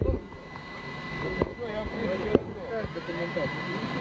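A steady engine drone with a steady high whine coming in about one and a half seconds in, broken by two sharp clicks about a second apart.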